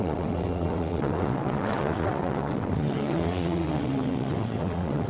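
Bajaj Pulsar NS 125 single-cylinder motorcycle engine running at a steady riding speed, heard from the handlebars with a steady rush of wind and road noise. About three seconds in, a pitch rises and then slowly falls away.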